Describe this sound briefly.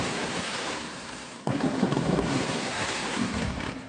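Meifeng 188-shot 'Black Mamba' fireworks cake firing shot after shot.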